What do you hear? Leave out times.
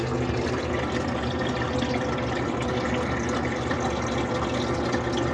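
Water running and trickling steadily in a turtle aquarium, over a low steady hum, as from the tank's filter.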